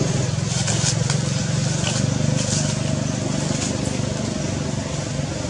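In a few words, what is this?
engine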